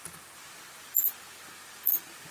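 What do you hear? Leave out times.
A few faint, sparse clicks of a computer keyboard and mouse over near silence.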